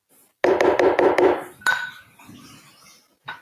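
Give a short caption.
Spatula scraping sticky date paste out of a glass bowl into a blender jar.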